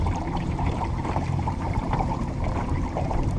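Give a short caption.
Small electric-powered dinghy under way on choppy water: water lapping and splashing against the hull, with many small slaps.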